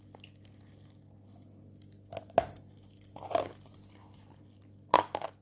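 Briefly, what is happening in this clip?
Close-up mouth sounds of biting and chewing a hard, crumbly food.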